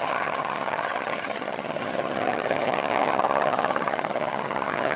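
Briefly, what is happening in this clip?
Westland Sea King HAR.3A search-and-rescue helicopter hovering close by: twin turboshaft engines and main rotor running steadily, with a fast, even blade beat. The sound jumps suddenly louder a moment in.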